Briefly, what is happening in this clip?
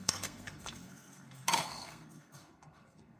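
A metal spoon tapping and scraping against a plate and the metal cooking pot: a run of quick clicks and knocks.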